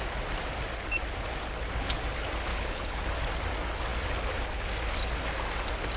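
Motorboat under way: a steady low rumble of the running boat and wind buffeting the microphones, with water rushing past the hull.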